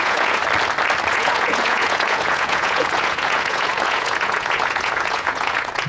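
Audience applauding, a steady crowd of hand claps that dies away near the end.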